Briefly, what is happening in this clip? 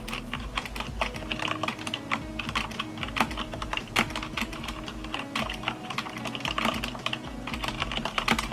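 Typing on a Corsair K95 RGB mechanical keyboard with Cherry MX Red linear switches, dampened with rubber O-rings. The keystrokes start slow and sparse.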